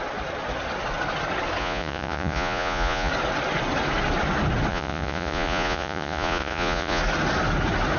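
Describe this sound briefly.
A diesel-hauled train running, heard from an open carriage window: a steady rush of wheels on the rails and wind, with the engines of the two locomotives at the head, a Class 24 and a Class 26, working ahead.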